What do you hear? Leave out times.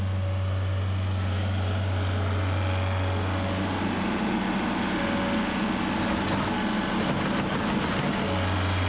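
Farm machinery engines running: a tractor engine running steadily while a Case 1838 skid steer loader lifts its bucket and dumps manure into a manure spreader.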